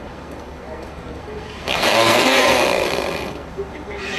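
A corded handheld power tool cutting into the bottom of a drywall wall. It makes one loud burst about two seconds in, which fades out over about a second and a half, and a short rising whine near the end.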